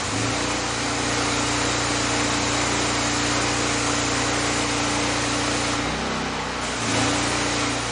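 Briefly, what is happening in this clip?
Honda GX390 single-cylinder engine running a belt-drive pressure washer pump, with the wand spraying water onto concrete. The engine note dips and recovers briefly a few times as the load on the pump changes. The pump is now delivering full pressure after the repair.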